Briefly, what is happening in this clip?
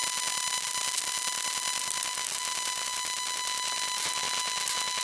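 Electromagnetic interference from a wifi router picked up by a telephone pickup coil: a steady high whine under a dense, buzzing crackle of rapid clicks.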